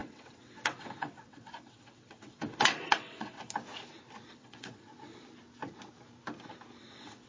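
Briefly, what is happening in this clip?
Scattered clicks and knocks of hand tools and fasteners as the top of a 2008 Nissan Versa bumper is unfastened for removal, over a faint steady hum.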